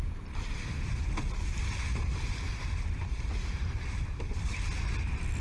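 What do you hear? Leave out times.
Wind buffeting the microphone as a low steady rumble, over the rush and slap of choppy water along the hull of a Laser dinghy under sail.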